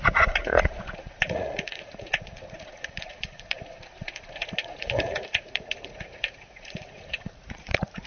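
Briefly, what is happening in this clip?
Sea water heard through a camera held underwater: a steady crackle of small clicks with bursts of bubbling and gurgling.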